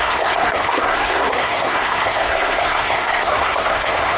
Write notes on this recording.
The sound of the stream, Zoom H2n MS+XY +Spatial audio